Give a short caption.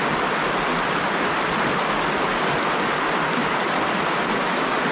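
Shallow stream running over rocks and gravel: a steady, even rush of water.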